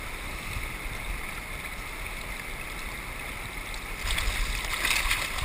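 Steady hiss of shallow river water running over gravel, with a short patch of light splashing and clicking a little past four seconds in as the hook is worked out of a king salmon held in the landing net.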